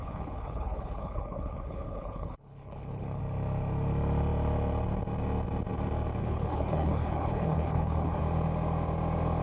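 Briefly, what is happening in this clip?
Yamaha X-Max 250 scooter's single-cylinder four-stroke engine running under way.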